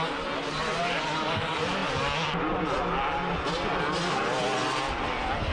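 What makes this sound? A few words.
motocross bike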